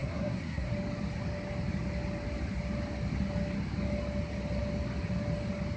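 Mechanical bull ride machinery running: a steady low drone with a constant hum, from the bull's drive and the air blower that keeps its inflatable arena up. The hum drops out briefly about two-thirds of the way through.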